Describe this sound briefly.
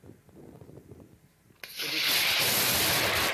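Arguna 1 amateur rocket's motor igniting and launching from its tower.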